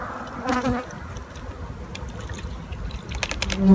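Honeybees buzzing close by: a short buzz that drops in pitch about a second in, and a steady buzz that starts near the end. A few light clicks of plastic containers being handled come just before the steady buzz.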